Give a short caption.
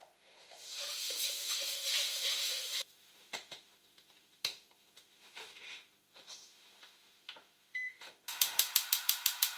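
Kitchen tap water running on and off into a stainless steel pot as it is rinsed and swirled.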